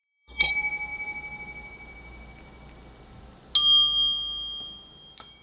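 Struck bell-like chime notes in the soundtrack, each ringing and slowly fading: one about half a second in, a second, higher note about three seconds later, and a faint third just before the end.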